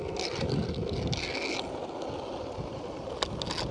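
Longboard wheels rolling over coarse asphalt: a steady rumble, with a sharp click or two about three seconds in.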